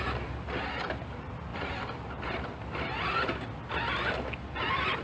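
RC Western Star 49X dump truck's electric drive motor and gears whining in short pulses, about one a second, as it slowly pulls a loaded trailer forward.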